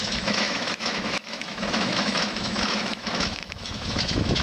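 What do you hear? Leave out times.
Bullock cart's wooden wheels and frame rattling and clattering as it rolls along a paved road.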